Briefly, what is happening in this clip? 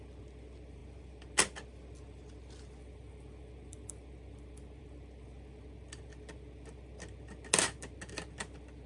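Scattered light clicks and taps of plastic toy barbecue pieces (a plastic grill rack, toy meat slices and plastic tongs) being picked up and set down on a tabletop, over a faint steady low hum.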